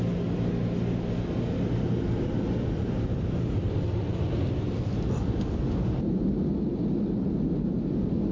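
Automatic drive-through car wash running, heard from inside the car: a loud, steady rush of water spray over a low machinery rumble. About two-thirds of the way through the hiss drops away while the rumble continues.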